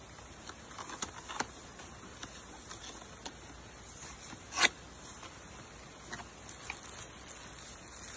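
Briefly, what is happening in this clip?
Unboxing handling of a cardboard box and a helmet wrapped in a plastic bag: scattered taps and clicks.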